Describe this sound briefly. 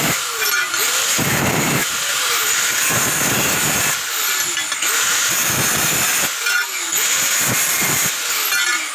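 Handheld 100 mm angle grinder cutting a slot into a steel plate: a loud, high-pitched grinding of the disc in steel, dipping several times while the motor's pitch falls.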